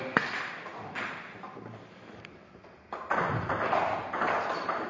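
Table tennis balls clicking off bats and tables. A few scattered clicks come first, then a near-quiet stretch, then from about three seconds in a quick run of strokes and bounces as a rally gets going.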